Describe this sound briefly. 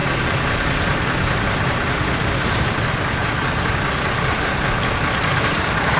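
Steady vehicle and street traffic noise with a constant low rumble.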